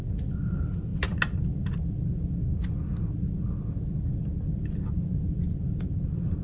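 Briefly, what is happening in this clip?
Scattered light clicks and taps of a plastic pry tool and fingers on the cables and connectors inside an opened Xbox Series X.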